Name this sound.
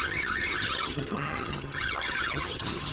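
fishing reel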